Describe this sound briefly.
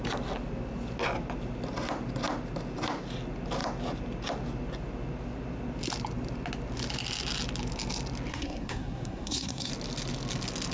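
A kitchen knife chopping on a plastic cutting board.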